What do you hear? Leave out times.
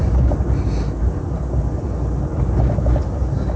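Steady road and engine rumble inside a moving car, with a few sharp thumps.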